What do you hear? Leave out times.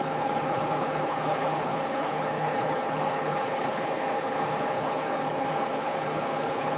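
Scharmann Heavycut 4.2 ram-type floor boring and milling machine running, a steady mechanical hum with a constant whine, while its headstock travels slowly down the column.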